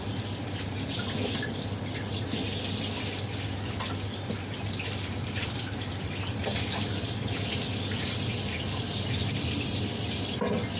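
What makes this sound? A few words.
water tap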